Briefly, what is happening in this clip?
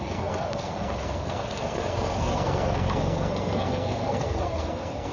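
Busy market-street ambience.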